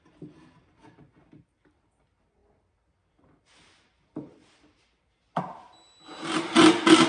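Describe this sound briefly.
Cordless drill driving a screw into two-by-four lumber: a short burst.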